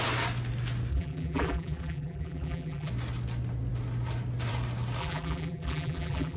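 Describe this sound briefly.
Parchment paper rustling and crinkling as it is pressed and folded into a glass baking dish, with light taps against the glass, over a steady low hum.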